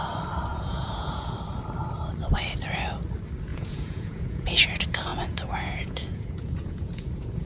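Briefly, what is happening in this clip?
Soft, close-miked whispering in several short phrases separated by pauses, with a few sharp mouth clicks.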